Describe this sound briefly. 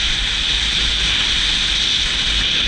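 Wind rushing over an action camera's microphone while skiing fast downhill: a steady high whistle runs throughout over a low, gusting buffet.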